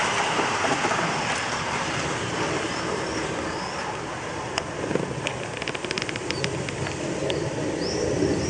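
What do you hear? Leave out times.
Garden model railway freight train rolling past on its track.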